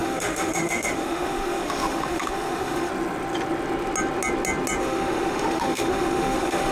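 Metal spoon clinking against a glass jar and the rim of a stainless steel pot while red curry paste is scooped out and tapped off into the pot: short clusters of quick sharp clinks over a steady low hum.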